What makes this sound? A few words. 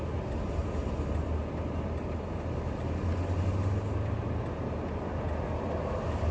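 track loader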